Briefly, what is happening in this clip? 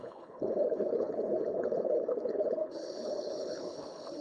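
Scuba diver breathing through a regulator underwater.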